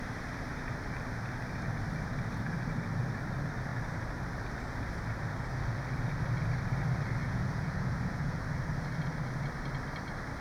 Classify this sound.
Soundscapes > Nature